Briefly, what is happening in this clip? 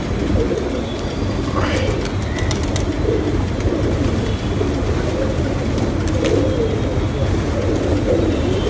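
A large flock of feral pigeons cooing together in a steady, overlapping chorus, with a few sharp clicks and wing flaps. It runs over a low, steady rumble.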